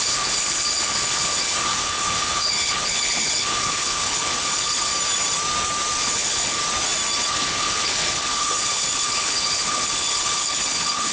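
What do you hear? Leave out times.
Short, intermittent scratchy bursts.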